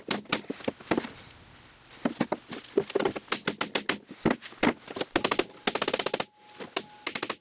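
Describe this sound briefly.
Heavy hammer pounding on a snowmobile's aluminium chassis to straighten it, rapid blows in bursts with short pauses, the metal ringing faintly between strikes.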